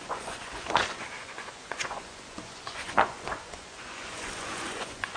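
Light knocks and taps from handling a chalice, missal and altar cloth on an altar, with some rustling. There are about eight short taps, the two loudest about half a second in and halfway through, over faint room hiss.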